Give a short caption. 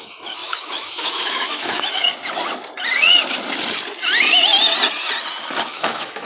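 Traxxas Slash electric RC truck driving on pavement.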